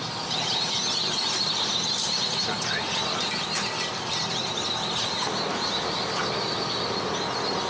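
Birds chirping and twittering in a dense, steady chorus, which thickens about half a second in.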